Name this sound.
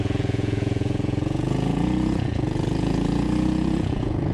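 motorcycle engine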